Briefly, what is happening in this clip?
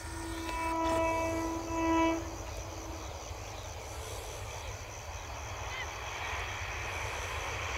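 An EMU electric local train approaching.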